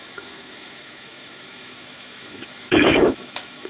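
Potatoes and onions sizzling steadily in hot oil in a kadhai, with one short, loud burst of noise about three seconds in.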